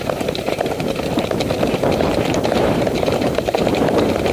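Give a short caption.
Hoofbeats of several horses moving fast on a dirt trail, with tack rattling, under a steady rumble of wind on the microphone.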